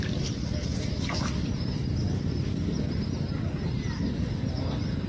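Rural outdoor ambience: a steady low rumble, with faint high bird chirps over it.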